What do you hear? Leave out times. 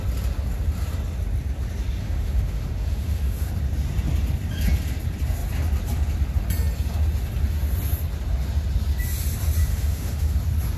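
Norfolk Southern manifest freight train rolling past on the rails, a steady low rumble throughout.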